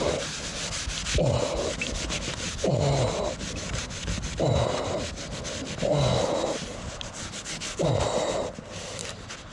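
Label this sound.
breathing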